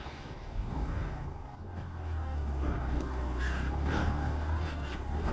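Suzuki Van Van 125's small single-cylinder four-stroke engine running under throttle as the motorcycle rides up a rocky track, getting louder about one and a half seconds in, with a few knocks and rattles over the loose stones.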